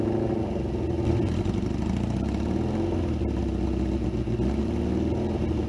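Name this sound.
motorcycle engine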